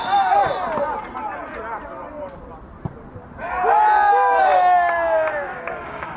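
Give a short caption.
Voices shouting across a football pitch in repeated loud calls, over a low steady background rumble.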